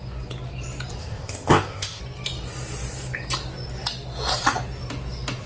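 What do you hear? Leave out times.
Eating sounds from a bowl of instant noodle soup: chopsticks and a spoon clicking against a ceramic bowl.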